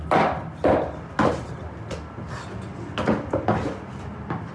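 A series of hard knocks as boxes are being smashed: three loud blows about half a second apart, then a few lighter knocks.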